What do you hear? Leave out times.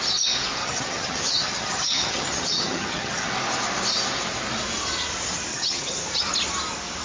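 Small birds chirping again and again in short, bright calls over a steady background hum.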